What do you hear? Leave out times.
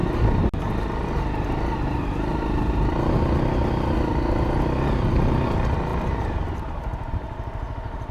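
Honda CRF250L's single-cylinder four-stroke engine running as the dual-sport motorcycle rides over a rocky creek bed, its pitch rising and falling with the throttle.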